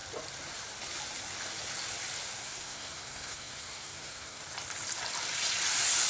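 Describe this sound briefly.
Curry masala with deer meat sizzling in an aluminium pot over a gas flame, stirred with a wooden spoon.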